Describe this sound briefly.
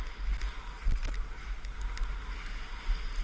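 Wind buffeting the microphone of a point-of-view camera on a skier descending fast through powder snow, a loud rumbling rush over the hiss of skis in snow.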